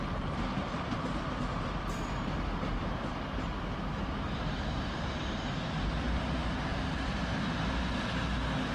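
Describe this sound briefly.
Diesel passenger train drawing slowly closer through station pointwork, its engine drone growing steadily louder. Rail noise rises with it.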